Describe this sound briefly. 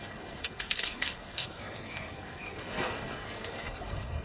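Sticks of kindling knocking and clattering against a small folding metal twig stove as they are fed into the fire.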